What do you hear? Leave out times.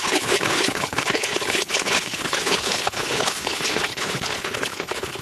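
Dry plaster powder poured from a plastic bucket into a bucket of water to slake.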